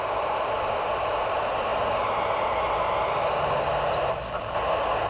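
Steady FM radio hiss from a Yaesu VX-5R handheld receiving the AO-51 satellite downlink with no voice on it, with a faint wavering whistle about two-thirds of the way through.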